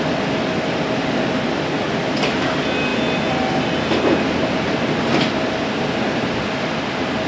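Electric commuter train standing at the platform, its onboard equipment giving a steady hum with a faint constant tone. Two short clicks, about two and a half and five and a half seconds in.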